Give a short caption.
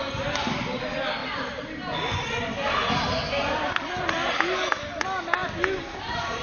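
Basketball dribbled on a hardwood gym floor during play, among overlapping, indistinct voices of players and spectators in a large gym.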